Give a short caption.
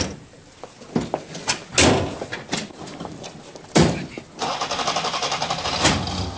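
Three car-door slams, the ambulance's rear door and side doors shutting.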